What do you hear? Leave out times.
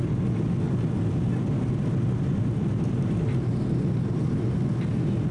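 Airbus A330 cabin noise during the climb after takeoff: a steady low rumble of engine thrust and rushing air heard from inside the cabin, unchanging throughout.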